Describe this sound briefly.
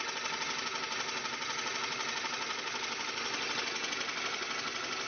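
Rotary steam engine running steadily, driving a blower. The machine's noise is dense and even throughout.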